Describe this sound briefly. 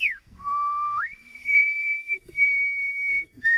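A woman whistling bird-like calls by mouth: runs of quick down-slurred notes and long held notes that step up and down in pitch. Warbling trills come late on, and it ends with another run of quick down-slurred notes.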